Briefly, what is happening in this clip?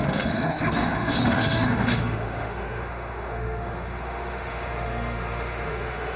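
Liebherr 936 crawler excavator's diesel engine running steadily while the machine works in loose rock.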